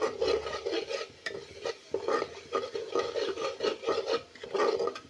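A metal spoon repeatedly scrapes and clatters against the inside of a metal pressure-cooker pot as a thick spice masala is stirred and fried in oil. The masala has been fried until the oil separates.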